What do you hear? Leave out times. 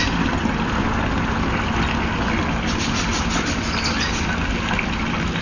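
Water trickling in a small aviary pond, with a steady low hum underneath.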